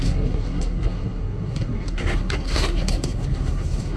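Leather handbag strap being handled and worked through its fittings: a few short scraping, rustling strokes, bunched about two to three seconds in, with one more near the end.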